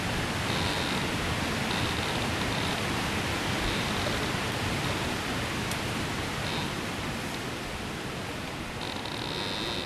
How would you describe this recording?
Sounds heard on the Tree Trail at Lost Bridge West State Recreation Area, Andrews, IN. Recorded using a Zoom H1n recorder. Part of an Indiana Arts in the Parks Soundscape workshop sponsored by the Indiana Arts Commission and the Indiana Department of Natural Resources.